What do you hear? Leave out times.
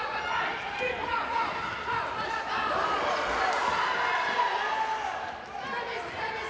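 Shouting voices from the crowd and ringside in a large hall, with repeated thuds and slaps from the boxing ring as the fighters exchange punches and move on the canvas.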